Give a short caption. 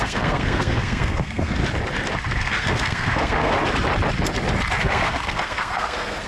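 Wind rumbling on the microphone of a rider on an electric mountain bike, mixed with scattered knocks from the ride.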